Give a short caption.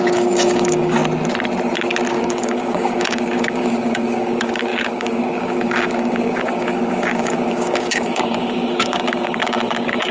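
Scattered metal clinks and scrapes of tools and bolts being worked at a clutch pedal bracket and master cylinder.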